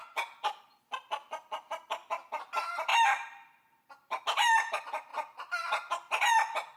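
Hen cackling: a fast run of short clucks broken by three louder calls, about two and a half seconds in, just after a brief pause and again near the end.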